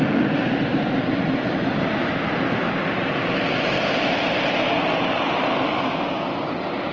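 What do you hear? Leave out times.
Aircraft engine noise from an airplane making a low pass.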